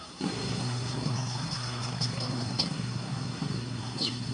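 A steady low hum comes in suddenly about half a second in. Short high chirps sound over it, and a single quick falling squeak comes near the end.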